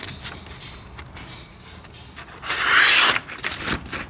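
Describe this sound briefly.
Schrade SCHF3N survival knife slicing through a sheet of paper: four louder rasping cuts spread through, with softer paper rustling between. The blade is fairly sharp but not razor sharp out of the box.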